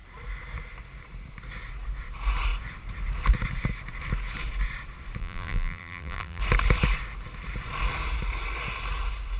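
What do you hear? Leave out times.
Skis hissing and scraping over packed, chopped snow, swelling and fading with each turn, over a steady wind rumble on the microphone.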